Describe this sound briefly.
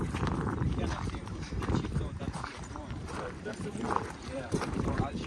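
Footsteps crunching on loose gravel and crushed shell as several people walk, with wind buffeting the microphone.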